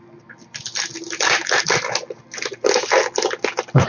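Foil wrapper of a trading-card pack crinkling and crackling in the hands as the pack is opened and the cards are handled, a dense run of irregular rustles starting about a second in. A few soft thumps near the end.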